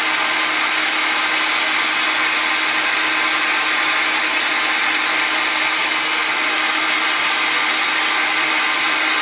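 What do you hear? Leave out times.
Electric heat gun running steadily, its fan blowing hot air onto a lead jig head to heat it for powder coating: an even rushing hiss with a steady hum underneath.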